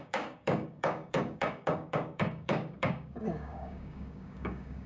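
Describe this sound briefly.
A hammer tapping a steel sill repair panel.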